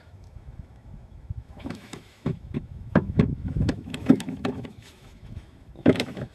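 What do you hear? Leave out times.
Socket wrench on a long extension working the upper mounting bolt of a VW Golf Mk4 rear shock absorber: irregular metallic clicks and knocks.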